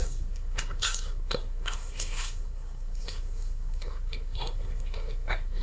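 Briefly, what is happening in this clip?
Close-up chewing and biting as pizza and seasoned fries are eaten, with many small sharp, irregular mouth clicks and crunches over a steady low hum.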